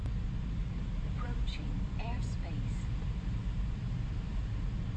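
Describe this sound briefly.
Steady loud drone of airflow and cockpit noise in a glider in flight, even throughout.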